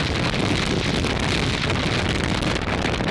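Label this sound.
wind noise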